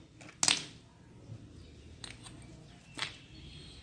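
A few short, sharp knocks and scrapes of a block of ice against a plastic plant pot as it is set into the soil. The loudest comes about two-thirds of a second in and another a little after three seconds.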